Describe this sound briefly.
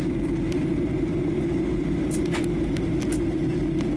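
Steady low drone inside the cabin of a Boeing 737-800 in descent: its CFM56 turbofan engines and the airflow over the fuselage, heard from a window seat by the wing.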